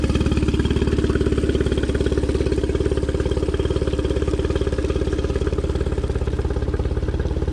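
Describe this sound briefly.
Mercury 15 HP EFI two-cylinder four-stroke outboard idling steadily in neutral out of the water on flushing earmuffs, with cooling water gushing out around the lower unit and splashing onto pavement.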